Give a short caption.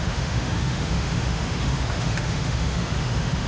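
Steady rushing of flowing river water, an even hiss with a low rumble underneath.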